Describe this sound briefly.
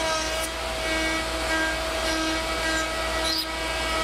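Router on a Leigh FMT mortise-and-tenon jig running at speed while cutting a tenon in walnut, a steady high whine over the rush of the cut.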